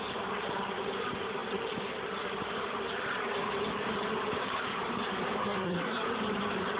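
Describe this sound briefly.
Many honeybees buzzing together in a steady hum at a colony expected to swarm.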